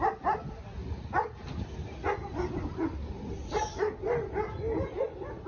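A dog giving a quick series of short, high yips and whines.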